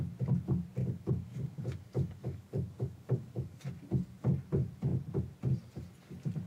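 The propeller shaft of a Bukh DV20 marine diesel is rocked by hand at its coupling, giving a rapid run of dull knocks, about three or four a second, that die away near the end. The knocking is play in the shaft, which the owner suspects is a worn cutless bearing.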